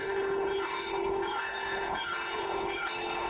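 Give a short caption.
Church bells pealing, struck over and over so that the strokes overlap into continuous ringing.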